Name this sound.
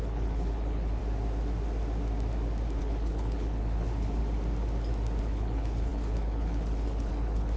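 low hum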